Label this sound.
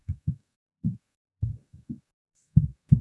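thump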